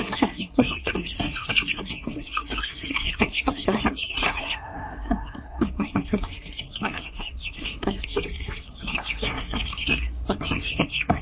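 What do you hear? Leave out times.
A flock of 39-day-old Silver Laced Wyandotte chicks peeping continuously, many short high calls overlapping with no break.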